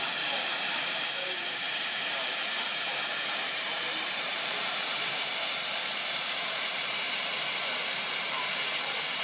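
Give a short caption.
SECR C Class 0-6-0 steam locomotive blowing off steam through its safety valves while standing: a loud, steady hiss, the sign of the boiler at full working pressure.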